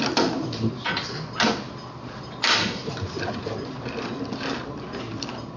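A handful of scattered hard clicks and knocks as lathe fittings are handled and set, with the lathe itself not running. The sharpest knock comes about two seconds in.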